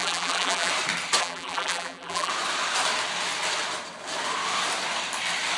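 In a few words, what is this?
RC car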